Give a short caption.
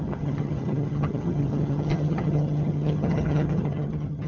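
Old garden tractor pushed by hand over packed snow.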